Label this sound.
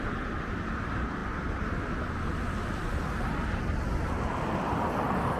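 road traffic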